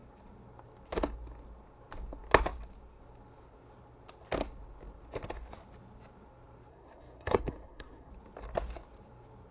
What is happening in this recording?
Sound effects > Objects / House appliances
FOLYProp-Blue Snowball Microphone, CU VHS Clamshell Case, Open, Close Nicholas Judy TDC
A VHS clamshell case opening and closing.
Blue-brand, Blue-Snowball, case, clamshell, close, foley, open, vhs